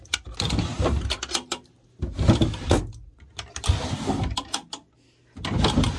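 Wooden dresser drawers sliding open and shut, wood scraping on wood, four times in a row.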